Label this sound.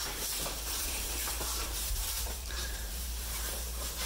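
footsteps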